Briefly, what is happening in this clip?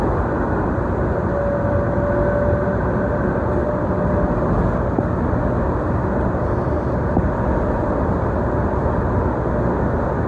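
Steady running noise of a Tide light-rail car at speed, heard from inside the car: wheels on rail and the car's running gear. A faint whining tone comes and goes a few times.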